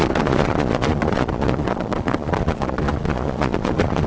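Strong wind buffeting the microphone: a loud, rough, unsteady rumble with constant crackling gusts.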